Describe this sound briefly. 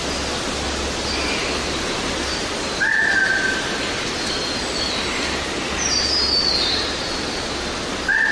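Birds calling over a steady background hiss of a nature-sound recording.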